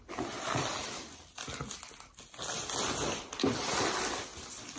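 Paper or plastic packaging crinkling and rustling as it is handled and unwrapped by hand. It comes and goes irregularly, with a sharp crackle a little past halfway.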